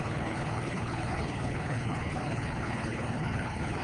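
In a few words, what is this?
crane engine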